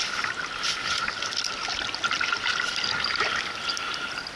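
Water lapping and trickling against a kayak hull, with scattered light ticks.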